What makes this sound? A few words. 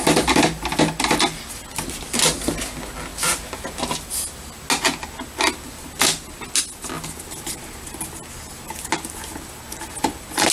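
screwdriver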